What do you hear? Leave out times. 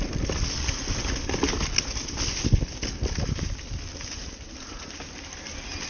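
Full-suspension electric mountain bike ridden fast down a dirt and leaf-strewn trail: wind rushing over the handlebar camera's microphone, tyres rumbling over the ground, and the bike knocking and rattling over bumps.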